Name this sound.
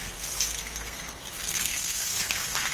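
hose water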